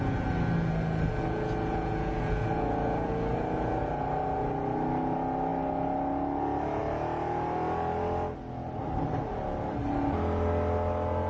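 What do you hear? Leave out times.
Mercedes-Benz SL63 AMG's V8 engine heard from inside the cabin, driven hard on a track.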